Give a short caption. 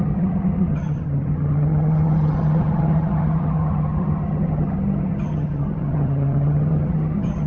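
Car engine running steadily, heard from inside the cabin.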